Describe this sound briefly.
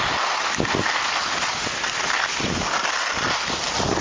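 Skis scraping and hissing over snow while skiing down a mogul run, with wind rushing over the microphone and irregular low buffeting as the skier goes over the bumps.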